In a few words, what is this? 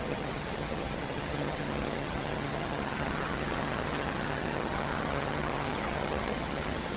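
rushing noise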